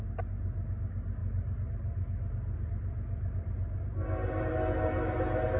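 Diesel freight locomotive running with a steady low rumble. About three and a half seconds in, its horn sounds one long blast of nearly three seconds.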